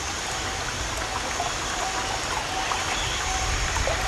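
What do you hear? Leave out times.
Steady sound of running water, like a stream, over a low rumble, with a few faint short calls scattered through it.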